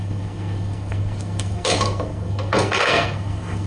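Knife and rabbit carcass knocking on a wooden cutting board during butchering: a sharp knock about two seconds in, then a louder clatter a second later, over a steady low kitchen hum.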